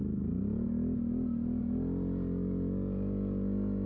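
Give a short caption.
ATV engine running under load.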